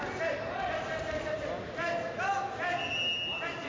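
Several voices shouting and talking in a large, echoing sports hall, with a short, steady high tone about three seconds in.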